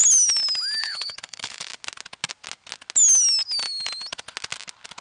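Small stick-mounted firework rockets launching: two whistles, each falling in pitch and lasting just over a second, one at the start and one about three seconds in, over dense rapid crackling and popping.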